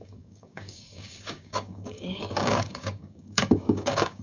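Metal ladle stirring soup in a metal pot, scraping and knocking against the pot several times, with the sharpest knocks in the last second or so.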